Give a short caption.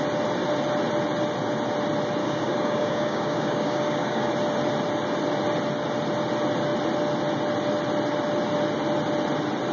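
Steady in-flight cabin noise of an Embraer Phenom 100 light jet: its rear-mounted turbofan engines and the rush of air over the fuselage, with a steady whine running through it.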